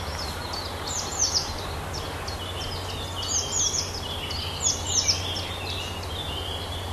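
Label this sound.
songbird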